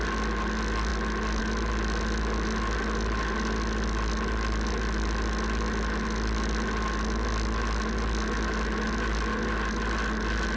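Kubota tractor's diesel engine running at a steady speed while pulling a chain harrow over grass. A heavy low rumble lies under it, with a steady high whine on top.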